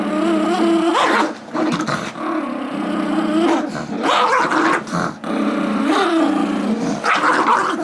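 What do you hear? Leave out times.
Small dogs, a Chihuahua–Yorkie mix and a Yorkshire terrier, growling without pause while they play tug-of-war over a squeaky toy.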